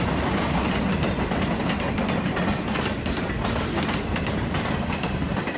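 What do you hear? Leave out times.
Freight train boxcars rolling past, their wheels clacking over the rail joints.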